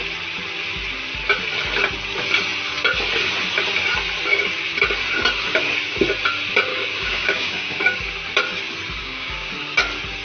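Mutton, onions and tomatoes sizzling as they fry in a metal pot, being softened before the spices go in. A spatula stirs through them, knocking and scraping against the pot about twice a second, from a second or so in until near the end.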